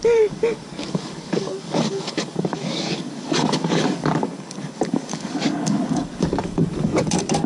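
Irregular knocks, taps and rustles as gear and the catch are handled and people shift about in an inflatable boat, with a few short squeaks near the start.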